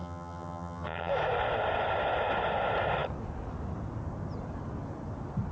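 A burst of air traffic control radio from a scanner, about two seconds long, starting about half a second in and cutting off suddenly, over a steady low rumble of jet engines.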